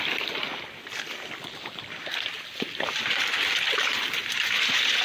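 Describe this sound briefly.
Dry grass, straw and thatch rustling and crackling in surges as someone pushes through it into a grass-covered hunting hide.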